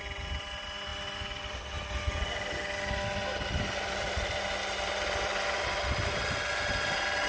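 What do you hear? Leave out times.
Roban AS350 Squirrel scale RC helicopter's rotors and drive running with a steady whine of several tones over a low uneven rumble.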